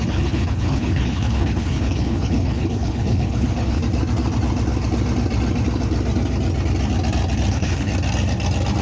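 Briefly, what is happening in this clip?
ATK 351 Windsor V8 crate motor in a 1983 Ford F-150, fitted with Edelbrock Pro-Flo 4 fuel injection, a Howard cam and Tri-Y headers, idling steadily. It runs with its exhaust still to be done.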